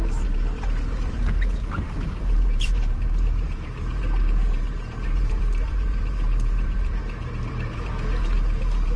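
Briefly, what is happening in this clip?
A boat's outboard motor running steadily, with a constant low drone underneath.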